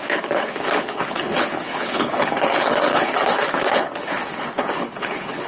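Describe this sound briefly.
Cardboard advent-calendar door being opened and the packaging inside handled: a run of sharp clicks and taps.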